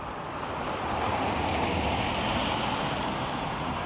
Soundscapes > Urban
Car driving by recorded in an urban area.
car, traffic, vehicle